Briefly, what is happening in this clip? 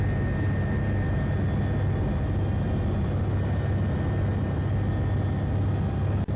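Helicopter cabin noise: a loud, steady drone of the turbine engines and rotor.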